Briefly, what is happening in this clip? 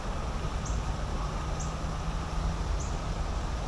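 Shallow river water running over rocks, a steady rush.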